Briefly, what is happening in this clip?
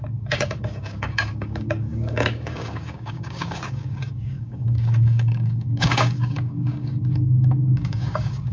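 Scattered clicks, taps and scrapes of a screwdriver and the black plastic housing of a Bodum electric coffee grinder being handled during reassembly.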